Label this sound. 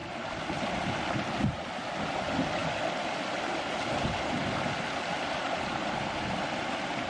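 waterfall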